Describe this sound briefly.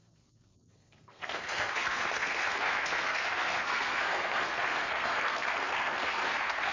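An audience applauding.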